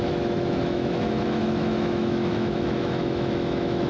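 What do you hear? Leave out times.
A 2015 Yamaha R1M's crossplane CP4 inline-four with an Akrapovic exhaust, running at steady, unchanging revs while riding, over a constant rush of wind and road noise.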